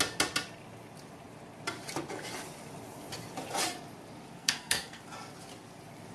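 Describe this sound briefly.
A long metal spoon scraping and clinking against a large metal pot in irregular strokes, as pieces of fish are turned to coat them in thick masala.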